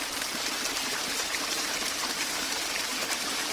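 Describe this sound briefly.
Small forest waterfall and stream, water rushing and splashing steadily without a break.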